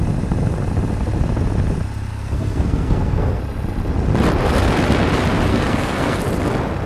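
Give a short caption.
Wind buffeting a phone microphone.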